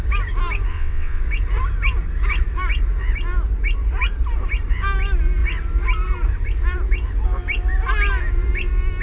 Stone Cottages, Woodbridge, UK - Belpers Lagoon soundscape ... later evening ...
Belpers Lagoon soundscape ... RSPB Havergate Island ... fixed parabolic to minidisk ... birds calls from ... herring gull ... black-headed gull ... canada goose ... ringed plover ... avocet ... redshank ... oystercatcher ... shelduck ... background noise from shipping and planes ...